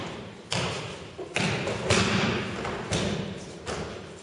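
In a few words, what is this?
breakfall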